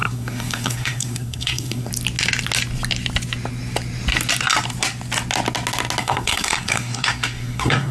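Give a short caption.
Long press-on nails tapping and clicking on a plastic phone case close to the microphone.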